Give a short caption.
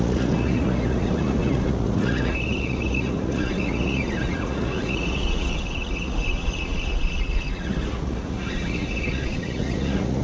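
Fishing reel whining in stretches as line is wound in against hooked fish, over a steady rush of breaking surf.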